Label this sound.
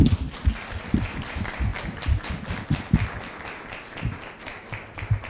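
applause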